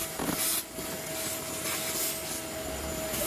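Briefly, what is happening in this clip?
Shop vacuum hose sucking dirt and grit off the top of a fuel tank around the fuel pump's lock ring, the nozzle scraping as it moves.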